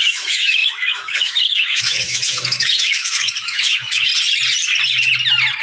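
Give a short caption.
A flock of budgerigars chattering, with dense, continuous warbling and chirping and harsh squawks.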